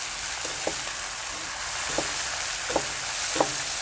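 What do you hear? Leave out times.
Thick-cut bacon sizzling steadily on a flat-top griddle.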